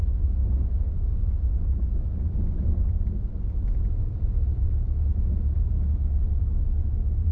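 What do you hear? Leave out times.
Steady low rumble inside an intercity coach cruising along a highway in heavy rain: engine and road drone with wet-tyre and rain noise.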